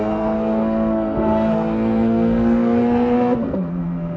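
Ferrari F430 Scuderia's straight-piped V8 heard loud from inside the cabin, pulling steadily higher in one gear. About three and a half seconds in it drops in pitch as it shifts up, then runs on at lower revs.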